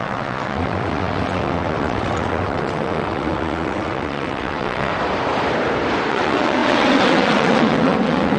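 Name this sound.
vehicle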